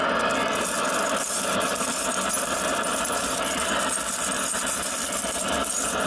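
Channel-changing motor of a 1968 RCA Victor remote-control tube TV running on its own after power-up, a steady mechanical running noise with some rattle.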